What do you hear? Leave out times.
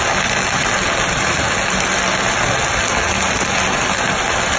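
Egg omelette faintly sizzling on a cast-iron tawa over a medium flame, a steady hiss.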